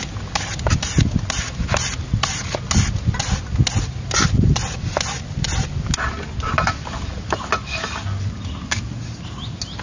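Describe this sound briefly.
Green papaya being shredded with a hand shredder.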